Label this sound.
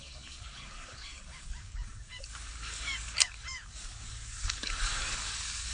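bird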